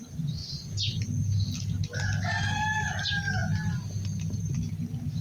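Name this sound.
rooster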